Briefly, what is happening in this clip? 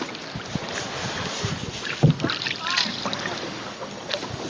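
Canoe paddling on calm water.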